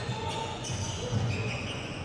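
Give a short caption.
Basketball game play on an indoor court: the ball bouncing, with short high squeaks over a steady din of indistinct voices.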